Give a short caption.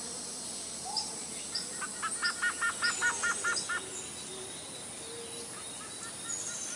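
Several birds calling outdoors.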